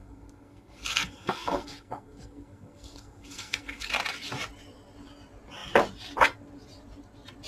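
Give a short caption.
Glossy pages of a large hardbound book being turned and smoothed by hand.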